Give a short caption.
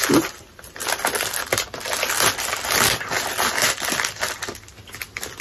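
A mailing bag being opened with scissors and its contents handled: quiet, irregular crinkling and rustling.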